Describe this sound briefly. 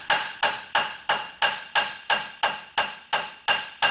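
Hammer tapping a steel punch against the steel hydraulic cylinder of a car lift.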